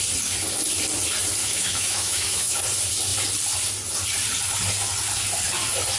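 Kitchen tap running steadily while raw chicken is washed and handled under the water.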